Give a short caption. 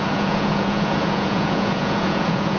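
New Holland T8 tractor's engine running steadily.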